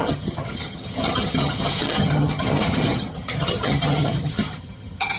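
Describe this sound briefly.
Plastic bags rustling and crinkling as fruit is taken out of them, in irregular bursts.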